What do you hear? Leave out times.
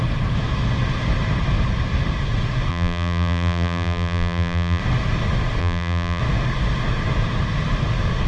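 Steady rush of air around a glider's cockpit and canopy in flight, unchanging throughout, with a few faint steady tones over it and no engine.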